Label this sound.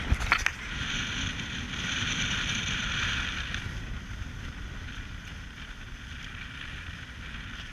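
sailboat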